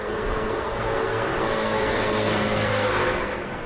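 A motor vehicle's engine hum holds steady, then swells as the vehicle passes close by about three seconds in and fades away, over city street traffic.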